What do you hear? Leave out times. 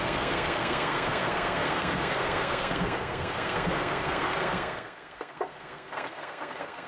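Heavy rain drumming on a car's roof and windshield, heard from inside the cabin.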